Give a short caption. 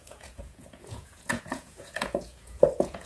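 Plastic sheeting crinkling and a thin clear plastic mold tray clicking and flexing as gloved hands press damp crystal-kit powder paste into it, in scattered small crackles and taps.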